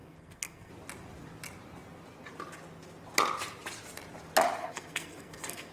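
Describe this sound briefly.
Pickleball paddles striking the plastic ball in a rally.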